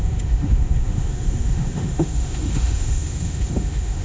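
Steady low background rumble with a constant high hiss, and a few faint clicks and taps as hands work an electrical connector onto the alternator.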